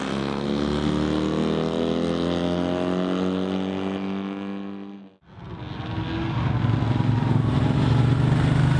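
A racing sidecar outfit's engine heading away after passing, its pitch falling steadily. About halfway through the sound breaks off sharply. Then a solo racing motorcycle's engine comes in and grows louder as it approaches at speed.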